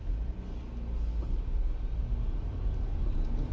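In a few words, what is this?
car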